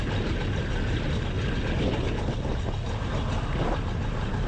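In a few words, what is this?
outboard motor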